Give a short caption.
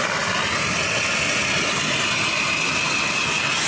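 Locomotive centrifugal dust collector (CDC) drain cock blowing down.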